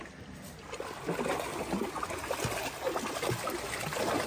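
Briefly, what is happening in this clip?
Two Dalmatians wading through shallow river water, their legs splashing and sloshing irregularly.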